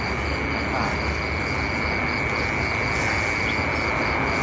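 Night insects chirping: a steady high trill with a faster, evenly pulsing chirp above it, over a low steady rumble.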